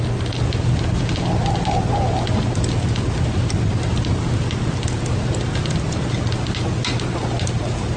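Log fire crackling in a fireplace: faint, scattered pops and snaps, with one louder snap about three-quarters of the way through.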